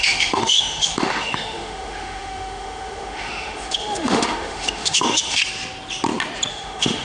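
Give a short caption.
Tennis ball being struck by rackets and bouncing on a hard court during a baseline rally.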